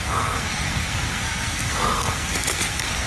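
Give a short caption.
Low steady rumble of wind on the microphone outdoors, with a few faint clicks and crackles from fingers handling pieces of a polypore mushroom.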